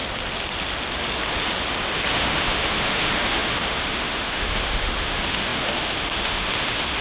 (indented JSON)
{
  "title": "Berlin, Tempelhofer Feld - wind in oak bush",
  "date": "2020-02-28 14:10:00",
  "description": "windy Winter day, wind in an small oak tree, dry leaves rattling in the wind\n(SD702, Audio Technica BP4025)",
  "latitude": "52.48",
  "longitude": "13.40",
  "altitude": "39",
  "timezone": "Europe/Berlin"
}